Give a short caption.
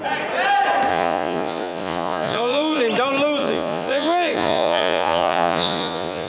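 Voices of spectators and players calling out in a gymnasium during a basketball game.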